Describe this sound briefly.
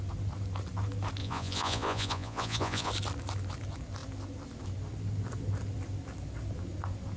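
A rabbit gnawing and chewing a raw carrot: quick crunchy clicks throughout.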